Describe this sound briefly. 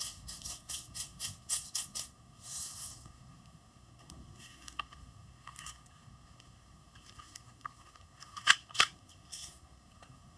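Small plastic containers clicking and snapping as they are opened and handled, and sequins and glitter shaken out of them onto slime in plastic trays.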